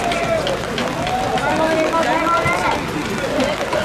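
Several voices calling out and talking across an open football pitch, mixed with the light footfalls of players jogging on artificial turf.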